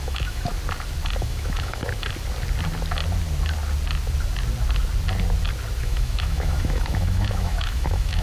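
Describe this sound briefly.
Underwater audio from a camera moving with a trolled lure: a steady low rumble of water flowing past, with many faint, irregular clicks and ticks.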